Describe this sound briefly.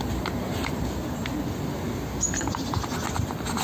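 Handling noise from a metal camera lens and its filter.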